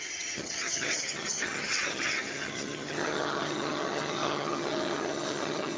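Handheld butane gas torches blasting flame into charcoal briquettes to light them: a steady jet roar that comes on sharply and grows louder and fuller about two and a half seconds in.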